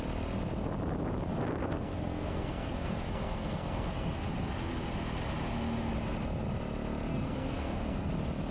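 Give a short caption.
Wind rumbling steadily on the microphone of a GoPro Hero 11 Mini mounted on a 125cc motorcycle under way, with the small engine running underneath.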